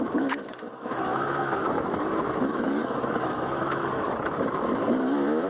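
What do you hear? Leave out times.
Enduro dirt bike engine running under changing throttle, its pitch rising and falling as the throttle opens and closes.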